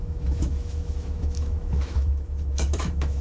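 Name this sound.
cabinet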